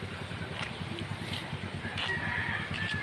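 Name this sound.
rooster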